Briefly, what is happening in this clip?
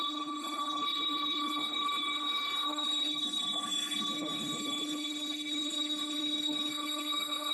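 Induction hardening furnace line running: a steady electrical whine made of several held high and mid tones over machine noise, typical of the induction heating power supply and coils at work.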